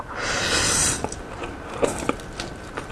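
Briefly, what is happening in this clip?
Close-miked eating of Samyang spicy instant noodles.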